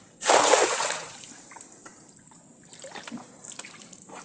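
A weighted cast net landing on the river with a loud spraying splash about half a second in, dying away over about a second. Faint drips and trickles of water follow.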